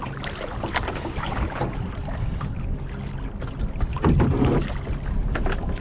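Kayak paddle strokes: paddle blades dipping and splashing in the water at an irregular pace, over a low rumble of wind on the microphone. A sharper knock stands out about three and a half seconds in.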